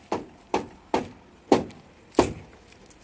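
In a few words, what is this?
logs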